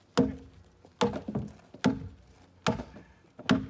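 Wide axe chopping into a log, five blows about a second apart, roughing out the notch where the two logs of a fence buck will fit together.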